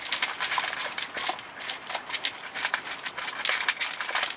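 A borzoi and a rough collie eating from food bowls: rapid, irregular crunching and clicking of chewing dog food.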